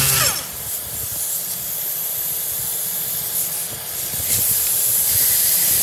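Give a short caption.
Orbital sander running against a car's sheet-metal body panel, sanding down a welded repair.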